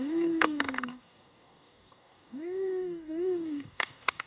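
A few sharp clicks of crushed aluminium cans and a litter grabber knocking together, over a steady high insect whine. Three low hoot-like calls rise and fall in pitch, one near the start and two back to back in the second half.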